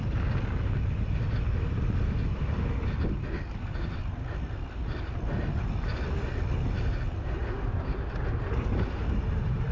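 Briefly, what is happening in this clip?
Mountain bike rolling fast down a dirt downhill trail: a steady rumble of wind buffeting the microphone over tyre noise on loose dirt, with scattered clicks and knocks from the bike over bumps.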